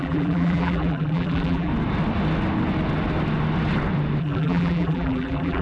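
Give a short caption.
Personal watercraft engine running steadily at trolling speed, its pitch wavering slightly as the hull rides the swell, over a rush of wind and water.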